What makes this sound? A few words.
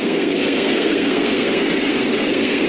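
freight train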